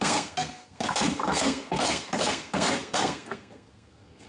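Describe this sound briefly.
Handsaw cutting a door sweep in a plastic miter box, back-and-forth strokes in several spells with brief pauses between.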